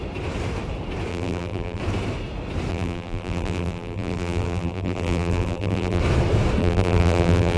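A tram passing close by: a steady low rumble with a rushing hiss over it, growing louder toward the end and cutting off abruptly.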